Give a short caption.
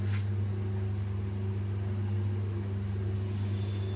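Long cotton wick making machine running: a steady low hum from its electric motor and belt drive, with a few faint light clicks. The belt-to-plate gap is set at 1 to 1.5 mm, and the machine is forming wicks properly.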